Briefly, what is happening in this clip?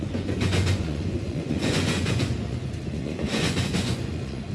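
Double-stack intermodal container train rolling past: the well cars give a steady, loud rumble.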